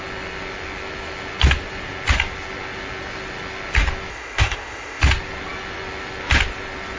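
Six separate keystrokes on a computer keyboard, unevenly spaced, as a six-digit code is typed in, over a faint steady hum.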